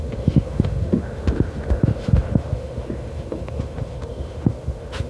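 Irregular soft thumps and taps of footsteps and movement on a deck floor, several a second at first, then sparser, with one sharper knock near the end. A faint steady hum runs beneath.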